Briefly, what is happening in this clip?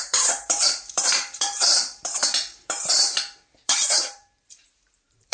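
A metal spoon clinking and scraping against a small kadai and the rim of a pressure cooker as ghee tempering is scraped out onto cooked ven pongal.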